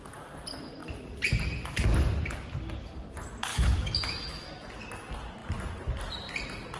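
Table tennis rally in a large hall: the celluloid ball clicking back and forth off the table and the rubbers, with short high squeaks of shoes on the hall floor. The loudest sounds are a few heavy thuds, about one and a half and three and a half seconds in, as the players move.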